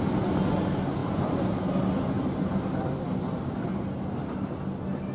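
Low rumble and steady hum of a train in an underground railway station, fading gradually as it moves away.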